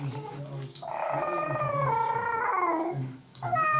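Six-month-old baby vocalizing: one long, high-pitched drawn-out call of about two seconds that falls in pitch at its end, with a shorter call starting near the end.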